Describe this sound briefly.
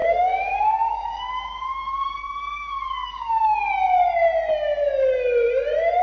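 Police siren wailing.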